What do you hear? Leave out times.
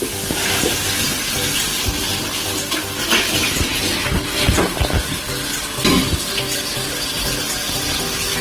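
Kitchen tap running steadily into a sink as hands wash up under the stream, with a few sharp clinks along the way.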